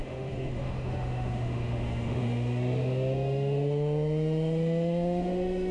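Yamaha R6 sport bike's engine heard from the rider's seat over wind rush. It runs steadily, then from about two seconds in its pitch climbs slowly and steadily as the bike accelerates.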